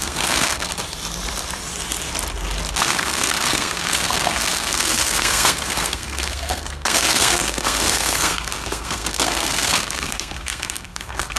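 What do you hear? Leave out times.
Plastic poly mailer bag crinkling and rustling as it is handled, cut open with scissors, and a plastic-wrapped item is pulled out, with a few short pauses.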